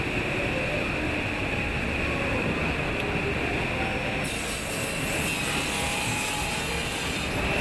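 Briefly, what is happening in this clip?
Circular saw running with a steady high whine while a cane cricket bat handle is fed into it to cut the V for fitting the handle to the blade.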